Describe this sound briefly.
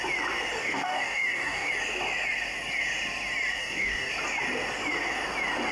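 Rainforest animal chorus.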